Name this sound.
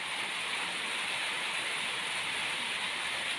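ambient noise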